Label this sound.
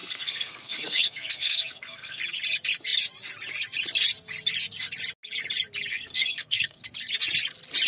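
finch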